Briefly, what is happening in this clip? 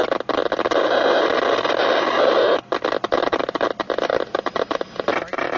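Icom HF ham transceiver's receiver putting out a loud, steady, harsh noise laced with faint tones and rapid clicks while tuned around 7.26–7.27 MHz on the 40-metre band: interference (QRM) from Broadband over Power Lines.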